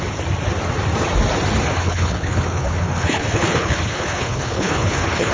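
Wind rushing on the microphone over small waves lapping at the dock: a steady, rumbling noise with no engine tone.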